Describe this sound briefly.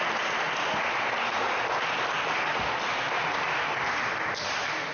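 Table tennis hall between rallies: scattered voices and sharp clicks of balls from the tables.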